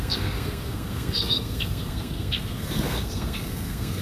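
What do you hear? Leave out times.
Scattered short, high chirps and whistled notes of a small songbird.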